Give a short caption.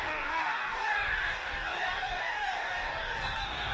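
Crowd of spectators shouting and cheering just after a goal, many voices overlapping at a steady level.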